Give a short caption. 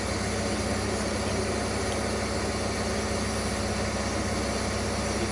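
Electroputere 060-DA (ST43) diesel-electric locomotive's Sulzer diesel engine running with a steady low drone as the locomotive approaches slowly.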